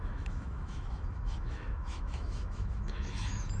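Graphite stick scratching on sketching paper in a series of short strokes, over a steady low rumble.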